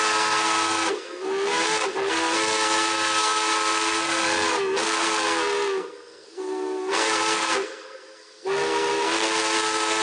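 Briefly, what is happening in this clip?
Steam whistle on a stand, fed with steam from a steam locomotive, blown in a series of long and short blasts with several notes sounding together over a steam hiss.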